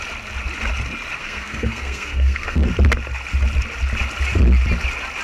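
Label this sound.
rushing water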